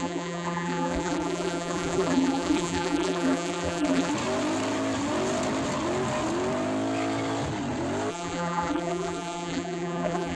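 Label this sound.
drift car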